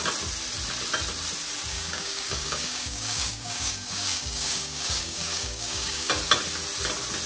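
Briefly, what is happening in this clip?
Konjac strips, green peppers and red bell pepper sizzling in oil in a frying pan, tossed and stirred with chopsticks, with scattered clicks of chopsticks against the pan.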